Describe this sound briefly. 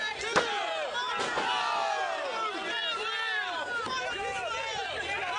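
Crowd of spectators talking and shouting over one another around a wrestling ring.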